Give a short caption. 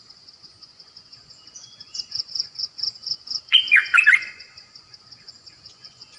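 Caged decoy bulbul ('nok dok taeng') calling.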